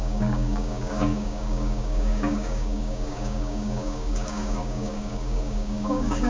quarry, Marušići, Croatia - void voices - stony chambers of exploitation - borehole
winter, slow walk around while reading from strips of paper